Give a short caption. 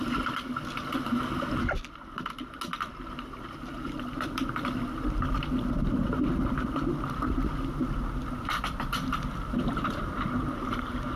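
Underwater hockey heard from under the water: a steady hum and water noise, with many sharp clicks and knocks of sticks and the puck striking each other and the tiled pool floor.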